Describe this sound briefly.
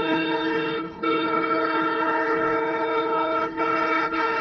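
WDM3D ALCo diesel locomotive's horn sounding one long, loud blast of several steady tones at once, broken briefly a few times.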